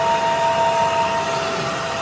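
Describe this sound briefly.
Factory machinery running.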